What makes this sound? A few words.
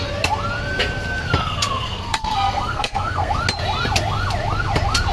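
siren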